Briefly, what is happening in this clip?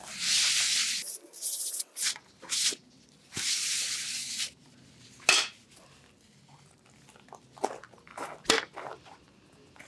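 A red plastic fly swatter slapping at flies on a wooden camp table: several sharp smacks.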